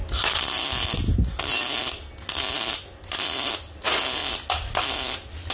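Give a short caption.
Proteck 250 gas-shielded MIG welder's arc crackling as it stitch-welds square steel tube.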